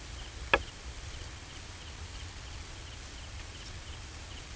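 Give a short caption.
Night-time trail-camera ambience: an insect chirping high and thin in a fast, even rhythm over a steady low rumble. A few sharp clicks cut in.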